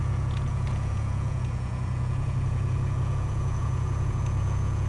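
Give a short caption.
Log truck's diesel engine pulling steadily, heard from inside the cab as a loud low drone.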